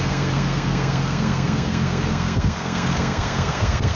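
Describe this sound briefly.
Land Rover engine running steadily as the truck wades through deep water on a flooded trail.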